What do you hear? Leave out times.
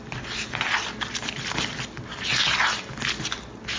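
Metal spoon stirring a thick flour-and-water paste in a plastic bowl.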